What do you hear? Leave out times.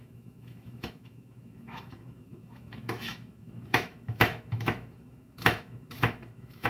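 Kitchen knife slicing onion and tomato on a plastic cutting board.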